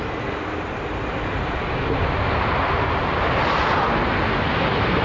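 Jet engines of an Airbus A320 airliner rolling along the runway, a steady rumble and hiss that swells to a peak about three and a half seconds in as the plane passes.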